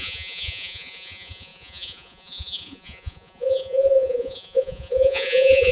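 A dove cooing: a run of about five low hooting notes, some short and some drawn out, beginning a little past halfway. Faint high bird chirps sound over a quiet outdoor hiss.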